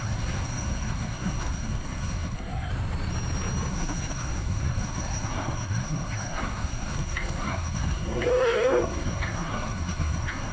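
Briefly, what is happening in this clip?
Metra commuter train running along the track, heard from on board: a steady low rumble with occasional wheel clicks over the rails.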